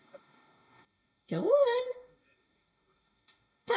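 A dog's whine: one cry about one and a half seconds in that rises sharply in pitch and then holds briefly. A short burst of sound comes at the very end.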